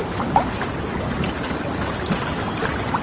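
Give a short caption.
A paintbrush working acrylic paint on a stretched canvas: a faint, steady scratchy rustle of bristles, with many small scattered taps and clicks.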